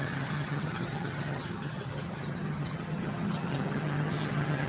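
Street traffic noise, a steady hum of vehicle engines, with people's voices coming in over it about three seconds in.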